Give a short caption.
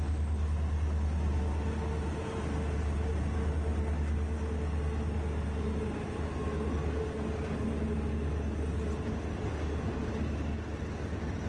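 A loaded garbage unit train's container cars roll across a steel truss railway bridge with a steady rumble and wheel clatter.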